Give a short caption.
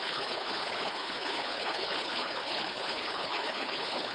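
Rocky forest stream rushing over small rapids: a steady, even rush of water.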